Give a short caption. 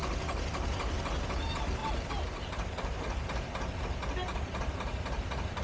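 Narrowboat diesel engine ticking over at idle, a steady low chug with a fast, even knocking beat.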